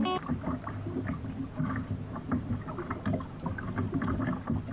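Double-bladed kayak paddle dipping into the sea on alternating sides, each stroke giving a short irregular splash and swish of water.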